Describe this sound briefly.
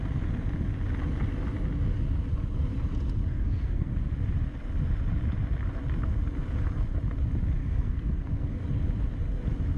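Heavy wind buffeting on an action camera's microphone during a fast mountain-bike descent: a steady low rumble.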